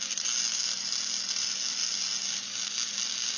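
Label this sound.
welder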